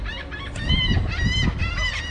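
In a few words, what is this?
gull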